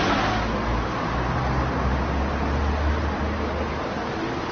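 Steady low rumble of street traffic in outdoor city ambience, swelling slightly mid-way, with a voice trailing off in the first half second.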